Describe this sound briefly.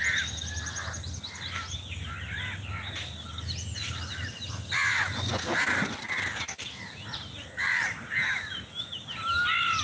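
Crows cawing over and over, with other birds calling among them.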